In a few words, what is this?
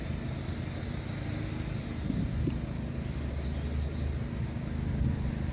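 engine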